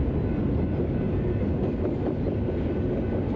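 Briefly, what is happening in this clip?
Double-stack intermodal freight train rolling past, a loud, steady rumble of steel wheels on the rails as the container cars go by.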